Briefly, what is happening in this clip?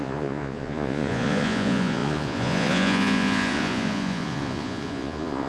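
Diesel BMW E60 5 Series engines free-revved while standing, heard at the exhaust. Several revs, each rising and falling in pitch.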